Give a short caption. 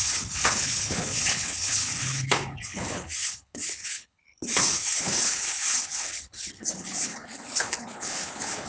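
A hand float rubbing and scraping over fresh cement plaster on a brick column, a steady gritty hiss.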